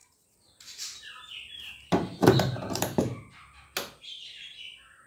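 Handling clicks and knocks as an assembled LED bulb with its plastic diffuser dome is fitted into a plastic lamp holder on a wooden board: a few sharp taps starting about half a second in, bunched together near the middle.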